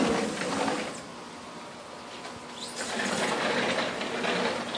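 Sliding glass door rolling along its track: a rumbling slide at the start, then a second one about two and a half seconds in, each lasting between one and two seconds.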